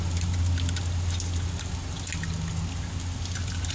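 Raw eggs being cracked by hand over a bowl of ground meat: a few light clicks of eggshell, one sharper about two seconds in, over a steady low hum.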